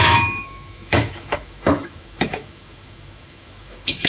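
A rice cooker's power cord and plug being handled: four light, sharp clicks and knocks spread over about a second and a half.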